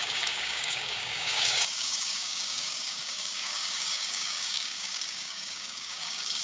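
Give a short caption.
Moong dal mangode batter dropped into hot oil in a kadhai, the oil sizzling hard at once.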